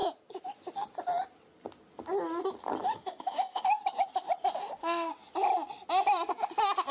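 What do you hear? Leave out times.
A baby laughing in many short, quick, high-pitched bursts, pausing only briefly between them.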